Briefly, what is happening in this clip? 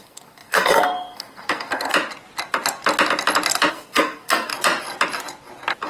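Ratchet wrench clicking in repeated quick runs as it is swung back and forth, turning a 5/8-inch spark plug socket on an extension to unscrew a spark plug from a Kawasaki Vulcan 800 V-twin's cylinder head.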